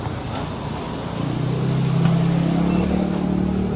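Crickets trilling steadily in a high, fast-pulsing chirp. About one and a half seconds in, a low engine hum comes in and stays, becoming the loudest sound.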